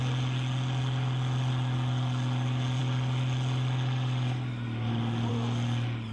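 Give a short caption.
Diesel engine of a red Case IH tractor pulling the weight sled in a tractor-pulling run, held at steady high revs.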